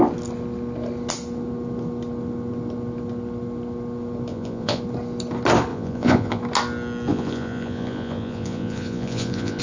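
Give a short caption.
Scattered small clicks and taps of wire and a soldering iron being handled on a metal radio chassis, over a steady low electrical hum.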